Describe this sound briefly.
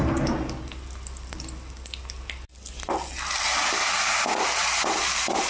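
Dried red chillies and curry leaves sizzling and crackling in hot oil in a small aluminium kadai.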